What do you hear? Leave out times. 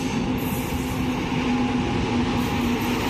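A WAP-7 electric locomotive hauling an express train approaches at speed and passes close by. The rumble of wheels on rail grows steadily louder.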